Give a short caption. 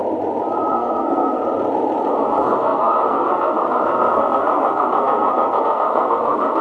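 Exhaust of a Zhongtong LCK6125G bus's Cummins diesel engine running under light load, heard from on board the bus. It gets gradually louder.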